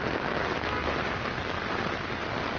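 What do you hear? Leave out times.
Heavy rain pouring down, a steady even hiss of falling water.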